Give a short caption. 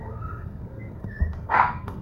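Puppies whimpering in short falling whines.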